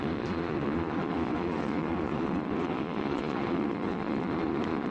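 Steady rumble of a Boeing 737-800's twin CFM56-7B turbofan engines at climb thrust as the jet climbs out after takeoff, heard from the ground at a distance.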